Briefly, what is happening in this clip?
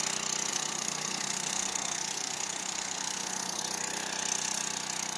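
Craftsman gas pressure washer's small engine running steadily after being pull-started.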